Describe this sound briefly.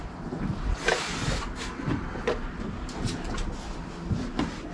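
Scattered light knocks and clicks.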